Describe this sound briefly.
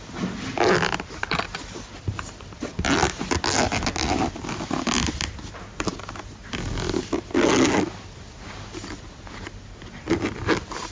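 Zipper of a hard-shell travel case being drawn open around its edge in a series of short pulls, with light handling rustles of the case.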